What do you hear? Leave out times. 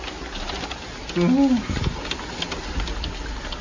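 Heavy thunderstorm downpour with marble-sized hail: a steady hiss of rain with many sharp ticks of hailstones striking hard surfaces.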